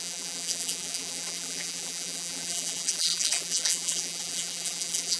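A cat chewing dry kibble, with a quick run of sharp crunches about two and a half seconds in and a few more near the end.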